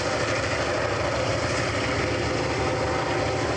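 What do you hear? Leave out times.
Freight train of open hopper cars rolling past behind GE diesel locomotives: a steady rumble of wheels on rail, with faint thin whining tones coming and going above it.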